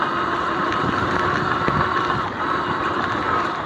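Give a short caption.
Sur-Ron X electric dirt bike's motor whining under way.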